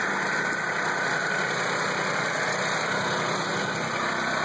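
Kubota tractor's diesel engine idling steadily at an even pitch.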